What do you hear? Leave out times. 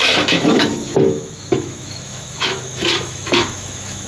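Metal clattering and a few sharp knocks as the tractor's perforated side screen is handled.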